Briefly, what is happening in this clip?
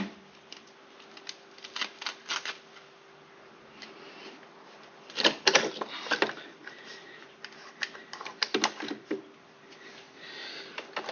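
Sharp metal knocks and clicks, several in quick clusters, as a KTM 200 two-stroke's cylinder barrel is worked loose and lifted off the crankcase studs.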